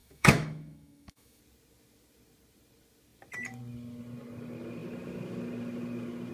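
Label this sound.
microwave oven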